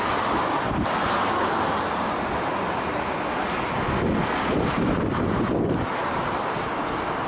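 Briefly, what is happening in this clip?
Steady city road-traffic noise, with passing cars swelling it now and then. The background changes abruptly a few times.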